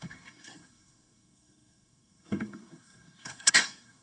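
Adhesive tape pulled off its roll and torn: a short, sharp ripping near the end, after a few small handling clicks at the start.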